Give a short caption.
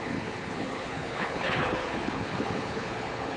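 Liebherr R926 compact excavator's diesel engine and hydraulics running under load as the boom and tiltrotator bucket move, with small knocks and clanks.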